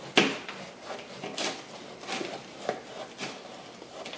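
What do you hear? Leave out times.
Grafting knife cutting and scraping down the side of a black plastic tree pot, a string of short scrapes and clicks.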